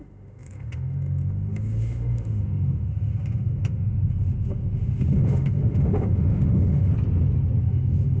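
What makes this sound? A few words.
car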